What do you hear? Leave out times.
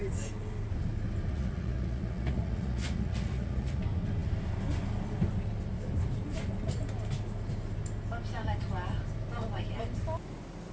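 Street traffic: a steady low rumble of engines and tyres.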